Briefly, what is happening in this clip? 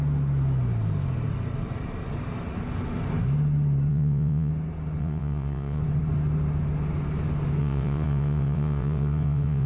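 Road vehicle engine running under load, heard from inside a moving car.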